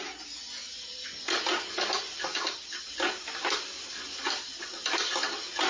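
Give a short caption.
Irregular clattering and clicking of small hard objects being handled, about a dozen sharp knocks over a faint steady hiss.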